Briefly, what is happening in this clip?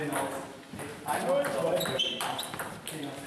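Table tennis ball being played in rallies: repeated sharp clicks as the celluloid ball strikes the rubber of the bats and bounces on the table, coming in quick runs with short gaps between points. Voices are heard alongside.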